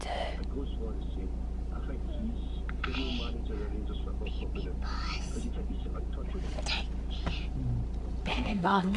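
Steady low rumble of a car idling, heard inside the cabin, with a toddler's quiet voice now and then.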